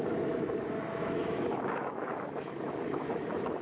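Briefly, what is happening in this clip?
A vehicle runs steadily along a road, its engine and tyre noise mixed with the rush of wind over the microphone.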